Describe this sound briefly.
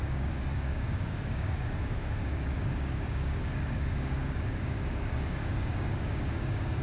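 Beechcraft Musketeer's piston engine and propeller running steadily in flight, heard inside the cabin as a loud, constant low hum with rushing noise over it.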